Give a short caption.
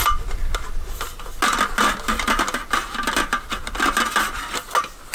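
Thin aluminum slat panels of a GSI Outdoors camp table clattering and clinking as the support sticks are worked out of them and the panels are folded, in bursts with a couple of short pauses.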